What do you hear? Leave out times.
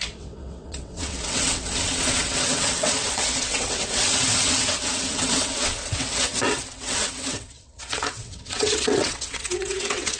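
Plastic vacuum packaging around a rack of pork ribs crinkling and tearing as it is cut open with a knife and peeled off, with occasional knocks against the pan.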